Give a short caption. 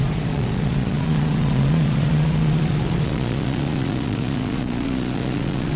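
Steady electrical hum with tape hiss from a worn video-tape transfer, with no other sound over it.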